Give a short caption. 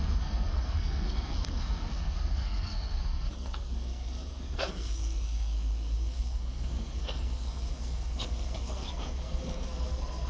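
Freight train of open coal wagons rumbling past on the rails, the wheels clattering.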